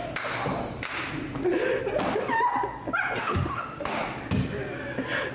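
A woman's voice rising and falling without clear words, among a scatter of sharp thumps and taps.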